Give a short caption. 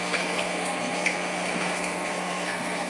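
Aquarium water circulation running steadily: an even rush of moving water with a constant low hum from the pump, and a few faint ticks.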